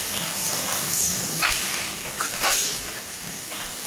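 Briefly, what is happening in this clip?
Wooden pallet nailing machine at work: many sharp knocks from its pneumatic nailing heads and from wooden boards being dropped into the jig, with bursts of air hiss.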